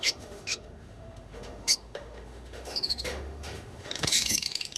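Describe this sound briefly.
Rosy-faced lovebirds chirping and squawking, many short sharp high calls in quick runs with brief pauses between.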